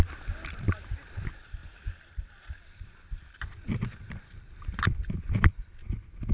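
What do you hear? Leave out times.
Water splashing and sloshing as a runner jumps into and wades through a muddy water-filled ditch.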